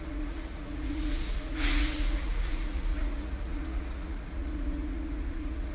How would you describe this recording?
outside of the Elementary School, Removal of school buildings, Sony PCM D50 + Soundman OKM II